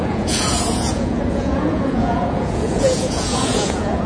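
Two short bursts of hissing, the first lasting about half a second from half a second in, the second about a second long near the end, over a steady background of voices.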